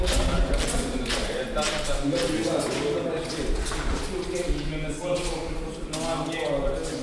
Nossa Senhora do Pópulo, Portugal - Átrio ESAD.CR
Recorded with TASCAM DR40